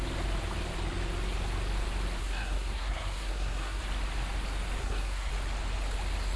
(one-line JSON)
{"title": "road to dasbourg, haaptstrooss, traffic", "date": "2011-09-17 19:17:00", "description": "on the road to Dasbourg at a parking lot. The sound of the river Our and traffic echoing in the valley. Passing by on the street some cars and two motorbikes.\nStraße nach Dasburg, Haaptstrooss, Verkehr\nAuf der Straße nach Dasburg auf einem Parkplatz. Das Geräusch vom Fluss Our und von Verkehr, der im Tal widerhallt. Auf der Straße fahren einige Autos und zwei Motorräder vorbei.\nroute en direction de Dasbourg, trafic\nSur une aire de stationnement de la route en direction de Dasbourg. Le son de la rivière Our et le trafic routier qui se répercute dans la vallée. Dans le fond, on entend des voitures et deux motos sur la route.", "latitude": "50.05", "longitude": "6.13", "altitude": "299", "timezone": "Europe/Luxembourg"}